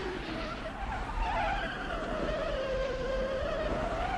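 Heavy truck's dual tires screeching in a skid over a low engine rumble, the screech dipping in pitch and rising again.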